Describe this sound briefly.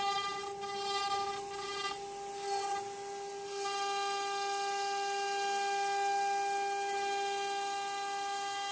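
CNC router spindle whining steadily at high speed while a V-bit carves a pattern into a wooden door panel, with the hiss of the cut rising and falling as the tool moves.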